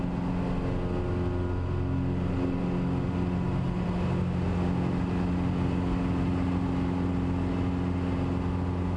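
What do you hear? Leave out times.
Single-engine light aircraft's piston engine and propeller run up to takeoff power, heard from inside the cockpit.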